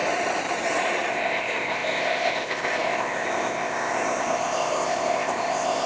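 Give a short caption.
Hand-held propane torch burning steadily with a constant hiss of the flame. The flame is being played over a carved wooden bear to singe off the wood fuzz.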